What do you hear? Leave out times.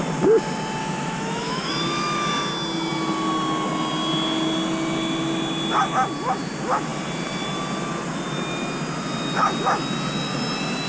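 Distant RC plane in flight: the whine of its brushless electric motor and 13x6 four-blade propeller, its pitch rising and falling several times with throttle and passes. A few short sharp sounds break in now and then.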